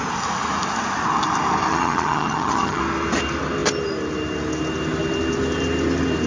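Road traffic: cars passing with a rushing tyre-and-engine sound. About halfway through, a vehicle's steady engine hum comes in and drops in pitch near the end.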